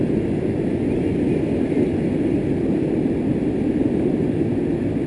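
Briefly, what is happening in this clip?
Steady rushing of river water flowing over granite rocks, an even low rush with no breaks.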